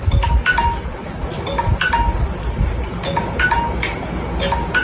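Light, tinkling chime notes at several different pitches, a few each second, each ringing briefly, over a low rumble.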